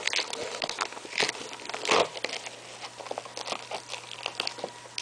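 Packaging of a VHS tape crinkling and tearing as it is opened by hand: an irregular string of crackles and snaps, the loudest about two seconds in, thinning out in the second half.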